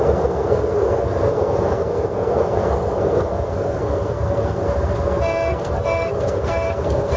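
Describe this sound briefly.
Cab of a DB Class 103 electric locomotive running at speed, with a steady loud running noise.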